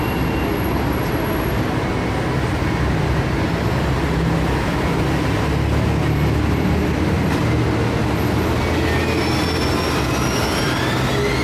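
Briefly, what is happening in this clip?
Bangkok BTS Skytrain electric train at an elevated platform, pulling out.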